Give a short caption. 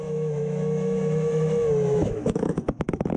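FPV quadcopter's brushless motors spinning up to a steady whine on the ground.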